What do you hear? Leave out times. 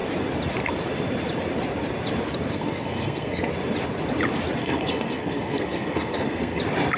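Birds chirping over the steady rush of a shallow stony river.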